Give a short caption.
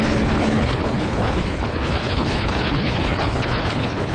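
Trail motorcycle running along a rough rocky track, heard from on the bike, with a dense low rumble throughout.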